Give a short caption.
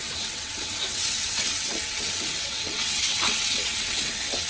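Pumpkin cubes sizzling in hot oil in a wok while a spatula stirs them, with irregular light taps and scrapes of the spatula against the pan over a steady frying hiss.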